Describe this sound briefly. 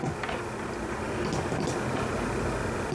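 Computer mouse and keyboard clicking: scattered single clicks.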